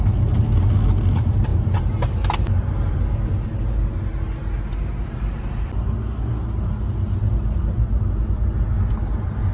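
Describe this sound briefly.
Car cabin rumble while driving, heard from inside the car.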